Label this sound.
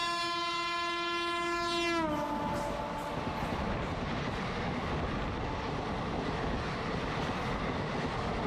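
train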